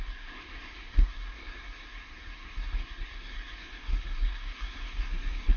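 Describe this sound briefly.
Small rocky stream babbling steadily over shallow riffles and little cascades.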